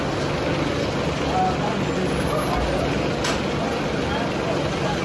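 Spinning roller coaster car running along a steel track, a steady rumbling noise, with park visitors' voices mixed in and one sharp click about three and a half seconds in.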